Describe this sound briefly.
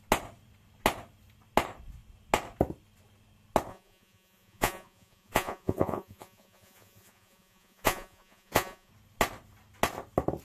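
Hand hammer forging red-hot leaf-spring steel into a parang blade on a small iron anvil block.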